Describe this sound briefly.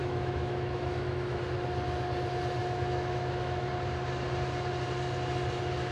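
Loaded coal hopper cars rolling past on the rails with a steady rumble, under a constant whine from the train's GE diesel locomotives.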